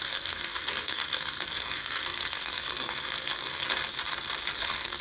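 Light rain pattering on a fishing umbrella overhead: an even hiss with many small, irregular ticks.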